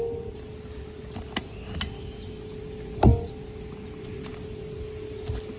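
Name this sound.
air rifle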